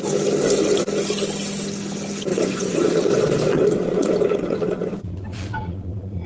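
Kitchen tap running, with water splashing over a whole raw chicken as it is rinsed in the sink. The water stops about four and a half seconds in, and a sharp knock near the end is the loudest sound.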